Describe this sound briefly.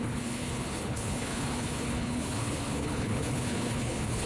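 Steady workshop machinery rumble with a faint hum.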